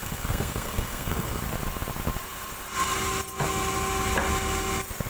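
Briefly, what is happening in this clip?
Sawmill band saw running with a steady whine that breaks into the noise of the blade cutting wood each time a small log is pushed through.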